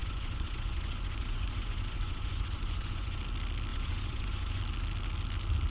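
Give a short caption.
Steady low rumble of city street traffic with engines idling, and a few brief knocks.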